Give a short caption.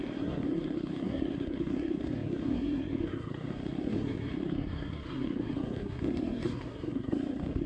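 Enduro dirt bike engine ridden hard, its pitch rising and falling steadily with the throttle.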